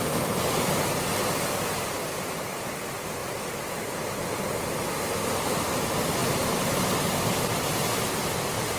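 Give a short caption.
Ocean surf breaking and washing against a rocky shore.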